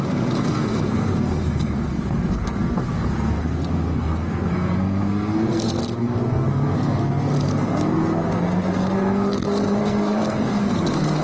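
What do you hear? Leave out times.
Cabin sound of a 2011 MINI Cooper S (R56 LCI) 1.6-litre turbocharged four-cylinder at track pace. The engine note climbs and drops back repeatedly through gear changes and lifts, over a steady hiss of tyres on wet pavement.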